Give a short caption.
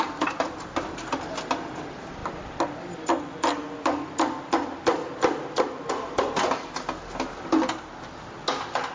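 Repeated sharp hammer knocks on the magneto-side cover of a Hero Passion Pro BS6 motorcycle engine, knocking it loose because it is stuck tight on its first removal.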